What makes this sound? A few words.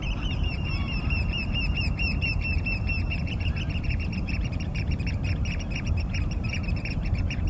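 bird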